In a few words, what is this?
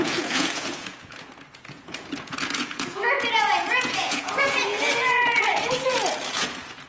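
wrapping paper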